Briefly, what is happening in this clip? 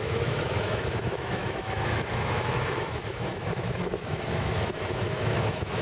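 Motorcycle engines running steadily during a slow group ride, heard from on board a moving motorcycle as a continuous low engine drone.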